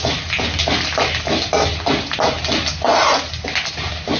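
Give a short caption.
Metal spoon stirring and scraping whole spices, dals and rice in a metal kadai, with repeated irregular scrapes and clinks over a light sizzle of the hot oil they are roasting in.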